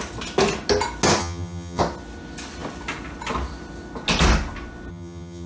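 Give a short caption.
Knocks and clunks of kitchen items being handled on a counter, including a stand mixer's stainless steel bowl being set in place.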